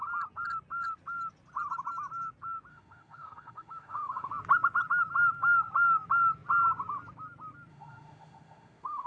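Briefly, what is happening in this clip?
Zebra dove (perkutut) cooing: phrase after phrase of rapid, short, bubbling coos, some phrases loud and others quieter, with a few brief pauses between them.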